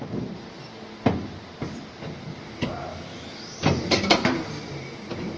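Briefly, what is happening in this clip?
Injection moulding machine working through a cycle on a lamp-lens mould: the mould opens and closes with metallic clicks and clunks.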